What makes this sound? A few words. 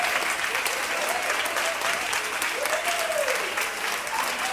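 audience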